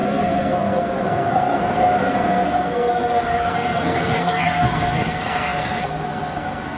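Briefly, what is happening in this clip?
Hamburg S-Bahn electric train approaching and passing close by, its wheels clicking over rail joints.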